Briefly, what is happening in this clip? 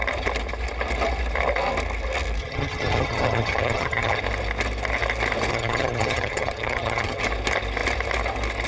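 The small engine of a Trailmaster 200 XRX runs steadily under way on a dirt trail, its pitch easing off and picking up slightly a few times. Dense low rumble and road noise lie under it.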